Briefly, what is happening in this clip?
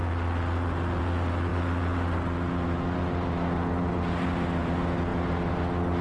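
Paramotor engine and propeller running steadily at an even pitch in flight, heard from the pilot's harness.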